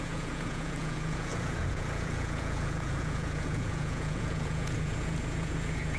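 Steady low outdoor background rumble with a light even hiss, swelling briefly about one and a half seconds in, and a few faint short chirps about five and a half seconds in.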